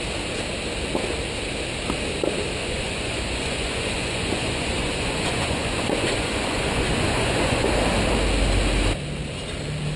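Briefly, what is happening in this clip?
Tennis ball struck by rackets in a rally.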